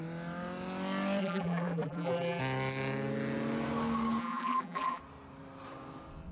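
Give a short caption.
Race car engine accelerating hard toward and past the listener, rising in pitch and loudness.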